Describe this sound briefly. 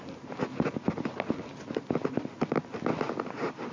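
Stylus tapping and scratching on a tablet screen while a word is handwritten: a scatter of light, irregular clicks and ticks.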